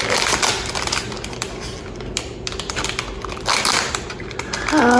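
Plastic blind bag crinkling and tearing as it is opened by hand, in scattered short crackles with a louder burst a little under four seconds in. A brief voice sounds at the very end.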